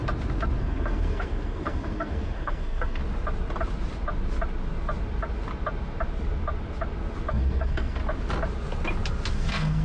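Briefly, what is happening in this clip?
Inside a Scania truck cab.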